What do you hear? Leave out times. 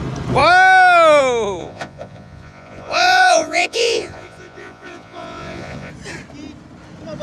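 2002 Toyota Tacoma pickup's engine revving under light throttle, the wheels spinning so the electric rear locker can engage.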